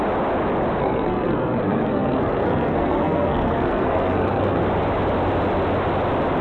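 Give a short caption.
Steady, loud running noise of a radio-controlled Piper L-4 model airplane's motor and propeller in cruising flight, mixed with airflow rushing over the onboard camera's microphone.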